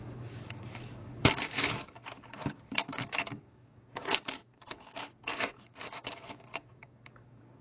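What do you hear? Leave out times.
Loose metal coins and a plastic coin capsule clinking and clicking against one another in a plastic tub.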